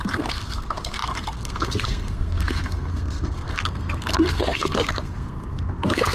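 River water running and splashing, with many irregular short clicks and taps. A louder rush of splashing comes about six seconds in.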